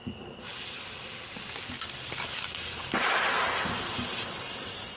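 Ground fountain firework lit: a hiss with crackles starts about half a second in and grows much louder about three seconds in as it sprays sparks.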